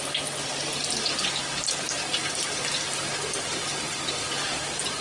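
Battered chicken pakoras deep-frying in hot oil: a steady sizzling hiss with scattered crackles and pops.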